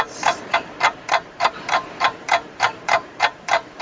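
Steady ticking, like a metronome, about three even clicks a second, with a short breathy rush about half a second in.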